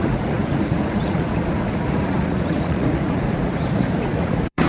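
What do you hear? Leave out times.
Shallow garden stream running over rocks.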